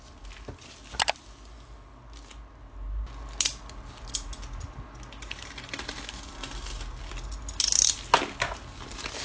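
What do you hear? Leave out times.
Padded plastic mailer being torn open and crinkled as a boxed keyboard is slid out.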